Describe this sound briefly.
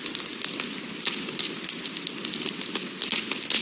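A paintbrush dabbing and tapping on watercolour paper, making irregular small clicks and crackles over a faint steady hum.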